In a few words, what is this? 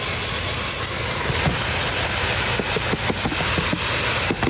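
hum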